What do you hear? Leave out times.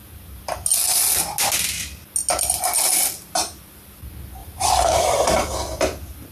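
Restored cast-iron Leinbrock Ideal No. 0 hand-cranked coffee grinder.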